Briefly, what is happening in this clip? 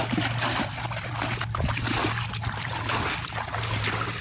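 Plastic buckets scooping muddy water out of a shallow ditch and flinging it aside, in a run of irregular splashes and sloshes.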